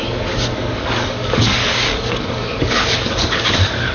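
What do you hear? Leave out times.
Scattered knocks, clicks and rustling as tools and items are handled and moved about in a cramped compartment.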